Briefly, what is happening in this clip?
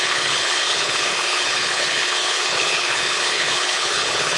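Sunbeam handheld electric mixer running at medium speed, its beaters whipping chocolate mousse filling in a glass bowl with a steady motor whine.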